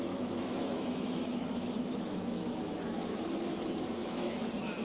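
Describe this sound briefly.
A field of NASCAR Xfinity Series stock cars' V8 engines running on the track, heard as a loud, steady drone of many overlapping engines.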